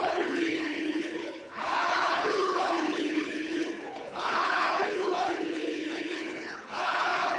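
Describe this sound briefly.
Groomsmen chanting together.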